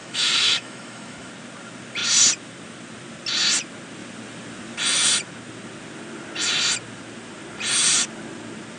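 Barn owl giving its rasping hiss, the snoring call of barn owls at the nest, seven times at about a second and a half apart.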